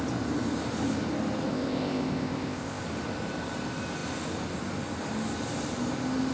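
USAF Thunderbirds F-16 fighter jet's engine at taxi power, heard across the airfield as a steady low rumble with a faint drifting whine.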